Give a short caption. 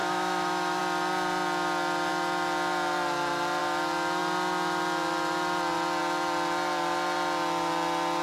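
Stihl 026 (MS260) two-stroke chainsaw running at full throttle under load while cutting through a log, a steady high-pitched drone with small dips in pitch as the chain bites.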